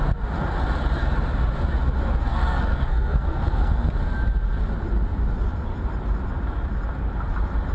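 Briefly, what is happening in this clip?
Steady low rumble and road noise inside a moving car, picked up by a dashcam: engine and tyres on a wet street.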